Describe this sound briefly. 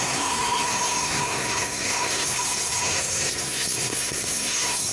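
High-pressure water jet from a pressure washer lance spraying steadily against a metal trolley, a continuous hiss and spatter as it blasts off stuck-on cement.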